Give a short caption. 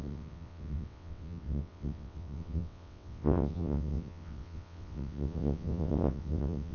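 Wind buffeting a phone's microphone: a loud, uneven low rumble that surges and drops.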